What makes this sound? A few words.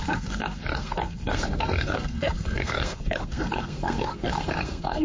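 pig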